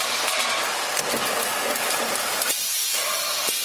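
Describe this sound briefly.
Shrink packaging machine running with its heated shrink tunnel, giving a steady hiss of moving air.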